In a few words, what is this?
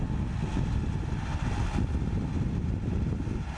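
bulldozer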